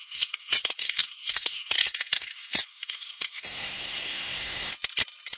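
Steel tubing and flat bar clanking and rattling as the pieces are handled on a bench. Then a portable band saw cutting the steel runs in two short bursts, about three and a half seconds in and again near the end.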